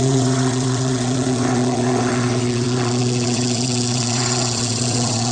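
A steady low engine-like drone, sinking slightly in pitch, with a high, fast-pulsing buzz above it.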